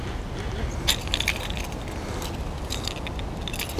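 Rod and reel handling noise during a lure retrieve: faint low rumble with a few brief clusters of crackling clicks, about a second in, again near three seconds, and once more near the end.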